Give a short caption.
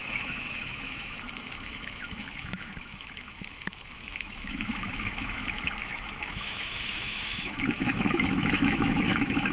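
Scuba diver breathing through a regulator underwater.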